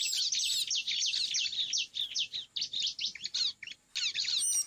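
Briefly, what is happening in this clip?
Ciblek (bar-winged prinia) singing: long runs of rapid, high-pitched chirping broken by a few short pauses.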